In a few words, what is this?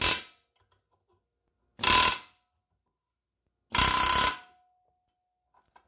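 air hammer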